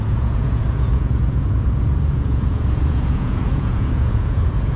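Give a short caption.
Road traffic.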